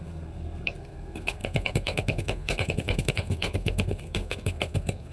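Kitchen knife chopping a green chilli on a wooden cutting board: quick, sharp taps of the blade on the wood, several a second, starting about half a second in.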